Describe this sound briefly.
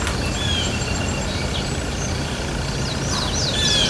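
Handling clicks from a Rock Island Armory XTM-22 .22 Magnum semi-auto pistol as a failure to feed is cleared and the magazine comes out.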